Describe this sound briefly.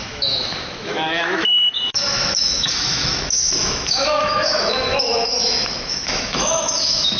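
Basketball game in a gym: a basketball bouncing on the hardwood court again and again, mixed with the players' voices.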